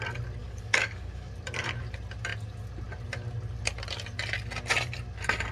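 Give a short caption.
Hands handling plastic packaging and small hard items on a desk: irregular clicks, crinkles and light clatter.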